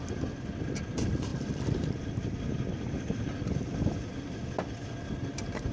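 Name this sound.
drilling rig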